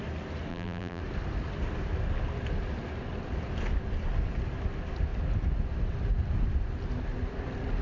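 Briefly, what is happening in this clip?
Racing jet skis running flat out on open water: a steady engine whine over a low rumble, with wind buffeting the microphone.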